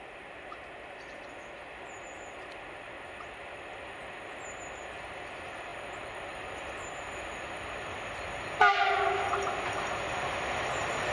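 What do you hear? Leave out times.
A freight train of hopper wagons hauled by an electric locomotive approaches and passes.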